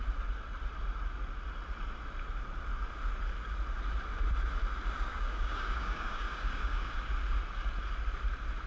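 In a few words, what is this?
rapids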